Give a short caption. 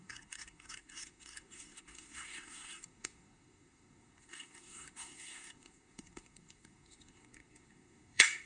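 A pointed tool scraping and crumbling pressed powder eyeshadow in a plastic compact, in quick repeated strokes.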